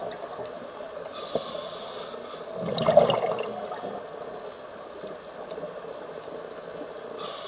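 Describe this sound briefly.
Scuba diver breathing through a regulator underwater: a short hiss on each inhale.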